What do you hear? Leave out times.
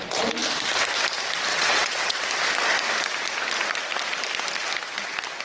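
Audience applauding, a dense clatter of many hands clapping.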